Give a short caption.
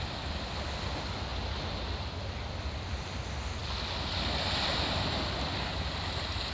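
Small sea waves breaking and washing over shoreline rocks, surging louder several times. Under it is a low, steady rumble of wind on the microphone.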